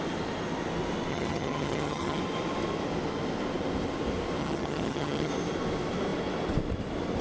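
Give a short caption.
Kawasaki R211A subway train running past close by, its steel wheels squealing thinly on the rails over a steady rumble and clatter.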